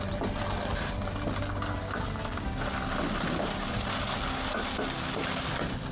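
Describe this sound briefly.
Egg frying in hot oil in a stainless steel wok, with a steady sizzle. A wooden spatula scrapes and knocks against the pan now and then as the egg is broken up and scrambled.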